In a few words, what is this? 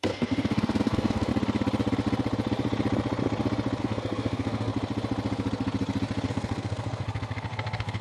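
ATV engine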